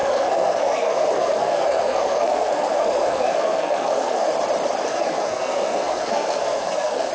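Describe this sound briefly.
Steady rushing of river water, with a few faint short high chirps over it.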